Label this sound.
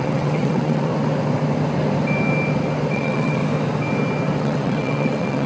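shunter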